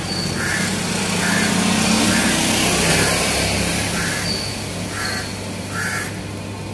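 Outdoor street ambience: a steady low hum of distant traffic, swelling a little then easing, with a bird calling in short repeated calls about once a second.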